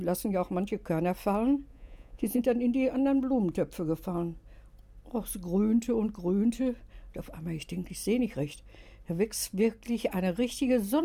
Irmgard Fatheuer sits with us at her favorite window place overlooking the huge trees in the garden behind the church. Irmgard was born in this house in 1926 and has lived here ever since. Listening to the birds and the wind in the trees, she tells us about the sounds she can still hear in her memory, like her father working in the bakery downstairs… One sound features strongly, and comes in live… (it’s the traditional call for the prayer called “Angulus” in the Catholic Church; it rings at 7am, 12 noon and 7 pm)
Wir sitzen mit Irmgard Fatheuer an ihrem Fensterplatz und blicken in die grossen Bäume des Kirchgartens. Irmgard ist 1926 in diesem Haus geboren… Geräusche aus der Erinnerung mischen sich ins Jetzt. Es gibt unendlich viel zu erzählen…
recordings and more info: